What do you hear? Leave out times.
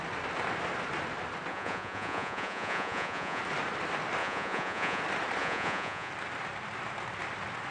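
Steady rain falling.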